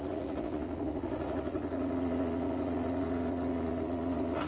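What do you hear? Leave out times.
Repsol Honda RC213V MotoGP bike's V4 engine running at a steady high idle in the pit lane.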